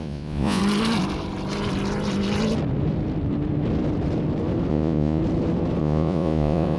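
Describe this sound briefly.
Off-road race trucks and buggies passing one after another, their engines revving hard with pitch that climbs and drops.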